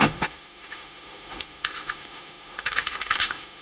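Plastic clicks and scrapes from a ceiling smoke detector being twisted off its mounting base and its battery pulled out. The clicks are scattered, and a sharp click about three and a half seconds in is the loudest.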